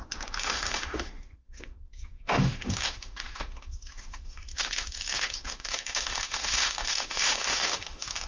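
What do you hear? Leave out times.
Wrapping from a pack of Revolution basketball cards being torn open and crinkled by hand.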